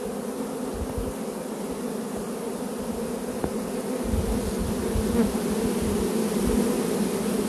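Steady, dense buzzing hum of a disturbed honeybee swarm on the ground, a swarm the beekeeper believes is queenless; it grows slightly louder in the second half.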